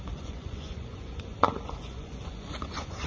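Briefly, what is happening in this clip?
Tennis ball being hit against a practice wall on a wet hard court: racquet strikes, wall rebounds and bounces give four sharp smacks at uneven intervals, with a few fainter knocks between them, over a steady low background noise.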